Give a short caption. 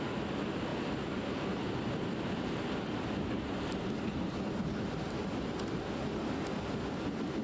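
Interior running noise of an R179 New York City Subway car moving between stations: a steady rumble of wheels on rail, with a few faint clicks.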